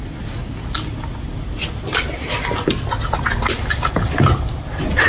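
Boston terrier chewing a piece of chicken: faint, irregular wet clicks and smacks of its mouth, a few louder ones in the second half.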